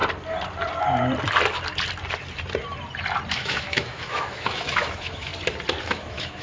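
Wet wall putty being mixed by hand in a plastic bucket, with irregular wet splashing and slopping as the hand works through the paste.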